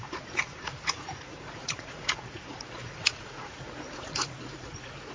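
Wet mouth sounds of eating roasted chicken: chewing and lip-smacking as meat is sucked off a bone, in sharp, irregular smacks about two a second.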